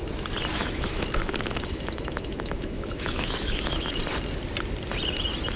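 Spinning reel being cranked to retrieve a lure, its gears giving a rapid, dense ticking, with faint bird chirps in the background.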